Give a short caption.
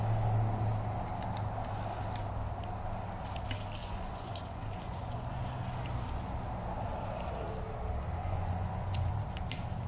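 Handling noise from fitting a metal ornament cap onto a clear plastic ornament's neck: scattered light clicks and rubbing over a steady low hum.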